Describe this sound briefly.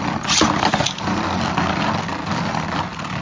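Two Vanish Fafnir Beyblade spinning tops whirring and scraping across a plastic stadium floor in a steady hiss. A few sharp clacks come as they strike each other.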